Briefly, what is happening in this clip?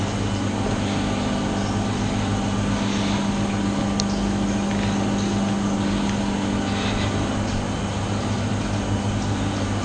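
A steady low machine hum that runs without change, with a few faint clicks over it.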